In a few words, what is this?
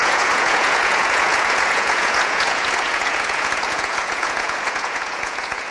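applause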